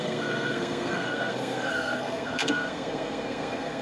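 Heavy loader's engine running steadily while its reversing alarm beeps four times, evenly spaced, with a single sharp metal clank about two and a half seconds in.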